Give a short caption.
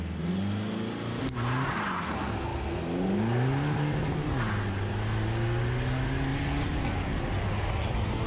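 Fiat Doblò van's 1.3 Multijet four-cylinder diesel engine pulling hard through the gears: the engine note climbs and falls back at each of about three gear changes.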